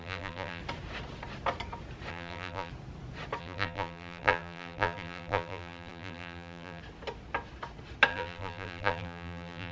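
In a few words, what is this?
hand tools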